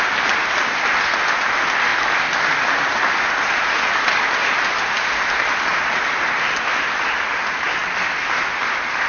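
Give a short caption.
Sustained audience applause, a steady, dense clapping that holds at an even level without letting up.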